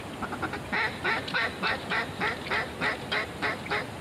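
A faint run of duck quacks, about a dozen short quacks in a quick even rhythm, tailing off near the end.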